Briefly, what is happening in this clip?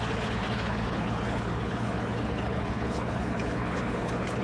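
City street traffic: motor scooter and vehicle engines running with a steady low hum.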